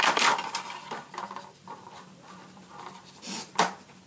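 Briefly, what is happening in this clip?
An Airedale terrier working a round treat-puzzle board with its nose and paws.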